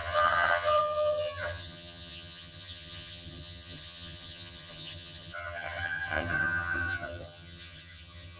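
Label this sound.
rooster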